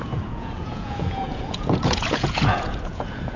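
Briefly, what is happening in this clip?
Water splashing as a snook is released by hand beside a skiff.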